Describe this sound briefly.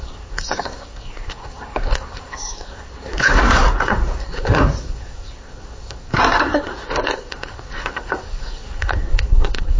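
Scattered knocks and clatter of work gear being handled: plastic traffic cones set down and a wooden ladder taken off a car's roof rack and carried.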